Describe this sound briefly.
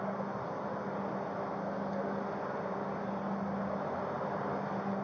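Steady, loud din of indistinct voices and vehicle noise.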